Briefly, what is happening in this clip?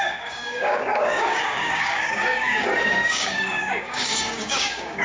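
Roosters crowing, several long crows one after another, some overlapping.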